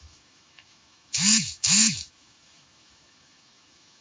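A woman's voice: two short voiced sounds, a word and a laugh, each rising and falling in pitch, starting a little over a second in.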